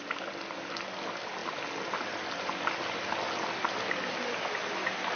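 Pork caldereta with coconut milk simmering in a pan: the thick sauce bubbling, with many small irregular pops over a soft hiss.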